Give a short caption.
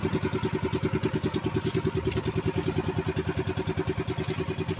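Engine of a motorized outrigger fishing boat running steadily under way, a fast, even pulsing drone that does not change.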